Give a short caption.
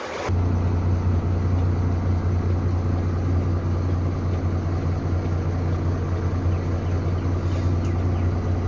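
Truck's diesel engine idling steadily: a low, even hum heard from inside the cab.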